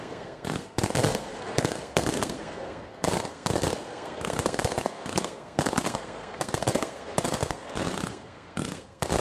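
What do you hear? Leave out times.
Aerial fireworks bursting in rapid, irregular volleys of sharp bangs and crackles, going on without a break.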